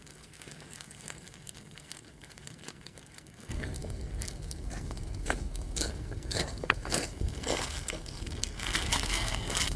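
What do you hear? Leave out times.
Beef steaks sizzling on a wire-mesh grill over glowing charcoal, with scattered sharp pops and crackles.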